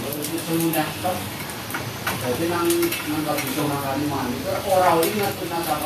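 Mostly an indistinct voice, with a few light clicks from hands handling a small plastic desk fan.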